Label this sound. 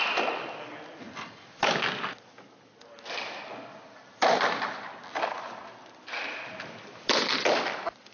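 baseball glove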